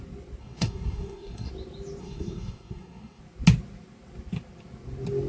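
Sharp clicks of small metal parts on a vacuum cleaner motor's carbon-brush holder being handled, with two loud clicks about three seconds apart and a few fainter ticks.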